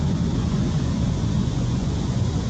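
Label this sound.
background noise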